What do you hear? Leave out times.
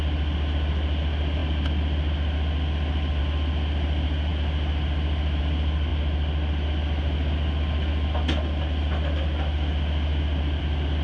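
Fishing vessel's engine droning steadily, a loud low hum that does not change.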